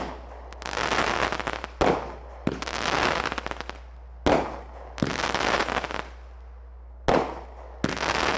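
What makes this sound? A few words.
firework cake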